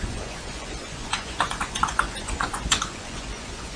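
Computer keyboard typing, faint: a quick run of about ten keystrokes between about one and three seconds in.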